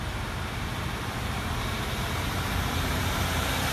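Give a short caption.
GWR Class 150 Sprinter diesel multiple units (150248 leading, coupled to 150127) passing: underfloor diesel engines droning under the rumble of wheels on the rails.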